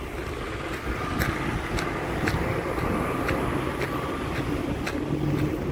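Wood mill machinery running steadily: a low rumble with a faint whine and sharp clicks about twice a second. About five seconds in, a deeper engine hum comes in and grows louder.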